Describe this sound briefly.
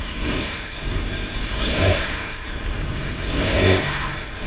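BMW E46 330d's 3.0-litre straight-six turbodiesel, de-catted with the centre silencer removed so only the rear box remains, cold-started.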